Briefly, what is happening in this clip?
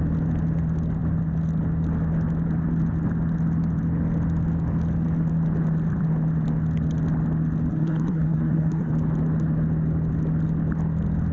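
Ducati Monster S2R's air-cooled L-twin engine running at a steady cruising speed, with a constant deep note, muffled and with little treble.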